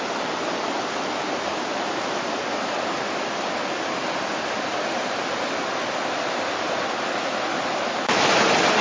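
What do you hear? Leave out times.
Steady rushing of running water, even and unbroken.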